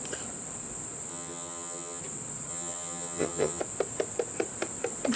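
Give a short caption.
Steady high insect chorus in the background.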